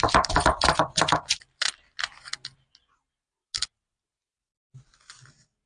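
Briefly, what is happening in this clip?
Stone roller of an ammikkal grinding stone knocking and grinding on the flat stone as ginger and garlic are crushed.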